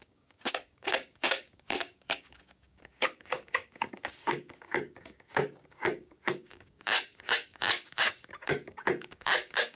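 Fingers rubbing and pressing on a taut inflated rubber balloon: an irregular run of about two dozen short, sharp rubbery sounds, louder in the second half.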